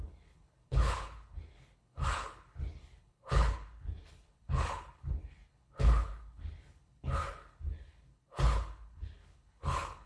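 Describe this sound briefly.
A woman breathing hard and rhythmically from exertion while holding a forearm plank with leg lifts.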